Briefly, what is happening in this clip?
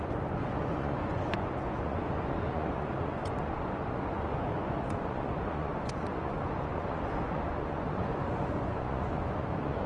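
A subway train pulls slowly into an underground station platform and comes to a stop. It is heard as a steady, even noise of train and station, broken by a few sharp clicks.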